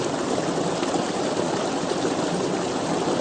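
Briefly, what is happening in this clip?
Small spring snowmelt stream pouring over a low step into a pool: a steady rush and splash of water.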